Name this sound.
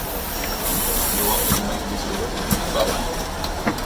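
compressed air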